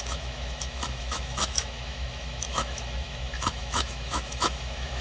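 Felting needle in a wooden handle stabbing into wool roving on a felting mat: a run of irregular light clicks and scratches as the barbed needle pierces and packs the fibres, over a low steady hum.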